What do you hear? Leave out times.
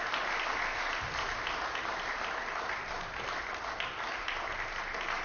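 Audience applauding.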